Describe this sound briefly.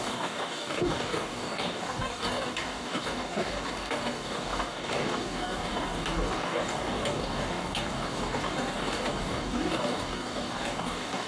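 A toy flowing-noodle (nagashi somen) slide machine running: water trickling and circulating through its channel while its small motor whirs steadily.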